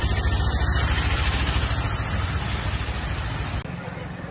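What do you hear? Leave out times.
Roadside traffic noise.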